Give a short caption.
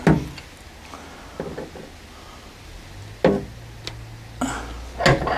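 Stud-welding dent puller at work on a car door: a couple of single clicks.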